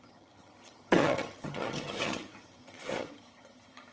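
Hand-turned scraping and rubbing noises as the plug on top of a Land Rover Defender 300Tdi radiator is unscrewed. It starts sharply about a second in, and several more rubbing sounds follow over the next two seconds.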